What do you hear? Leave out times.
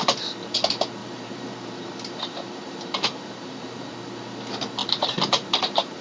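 Typing on a computer keyboard.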